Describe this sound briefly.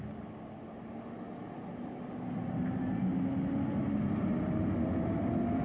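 Fire truck's diesel engine running as the pumper pulls through an intersection.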